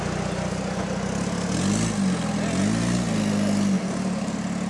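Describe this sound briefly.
Rock-crawler buggy's engine running at low revs under load.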